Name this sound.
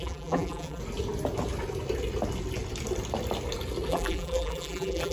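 footsteps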